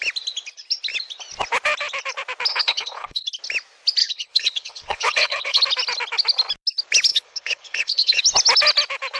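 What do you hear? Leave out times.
Lure recording of whistling ducks (lesser and wandering whistling ducks) calling as a flock: high whistles and rapid chattering runs of notes.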